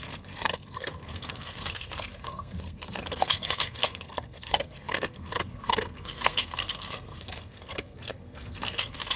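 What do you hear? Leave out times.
A dog crunching dry kibble from a stainless steel bowl, the pieces clicking and rattling against the metal. The crunching comes in bursts of mouthfuls with short pauses between them.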